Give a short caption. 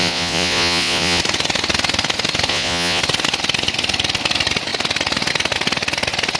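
A single-cylinder diesel 'dugdugi' engine runs steadily with a knocking beat, driving a belt-driven centrifugal pump that is lifting water.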